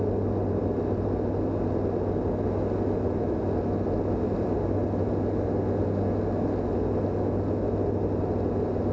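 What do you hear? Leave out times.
Rotax 912 four-cylinder engine and propeller of a CSA PS28 Cruiser light aircraft droning steadily in flight, heard inside the cockpit with a low hum and an even rush of airflow.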